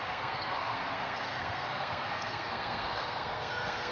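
Steady, echoing din of a large basketball hall: balls bouncing on the courts, shoes on the floor and distant voices, with two brief sharp ticks about one and a half and two and a half seconds in.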